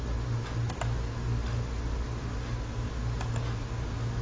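A few sharp computer-mouse clicks, one about a second in and two in quick succession near the end, over a steady low electrical hum.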